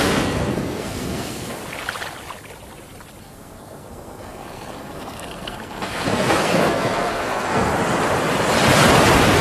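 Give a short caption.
Sea surf swelling and fading as waves wash in and draw back, three slow surges.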